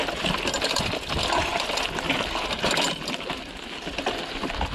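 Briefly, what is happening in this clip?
Mountain bike rattling and clattering over a rough, stony trail, with tyres crunching on gravel and the frame and chain knocking.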